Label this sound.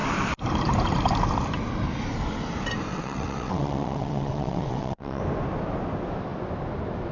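wind and surf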